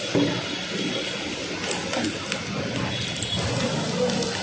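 Batter-coated beetroot bondas deep-frying in hot oil: a steady sizzle with scattered small crackles and pops.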